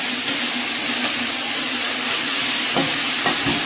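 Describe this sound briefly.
Freshly added radish greens sizzling in hot oil in a metal kadai while a spatula stirs them.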